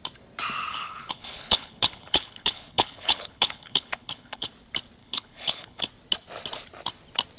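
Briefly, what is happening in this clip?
Eating sounds from someone eating crab meat out of the shell.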